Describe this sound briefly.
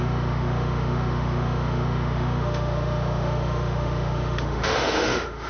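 Small gas engine of a hydraulic log splitter running steadily.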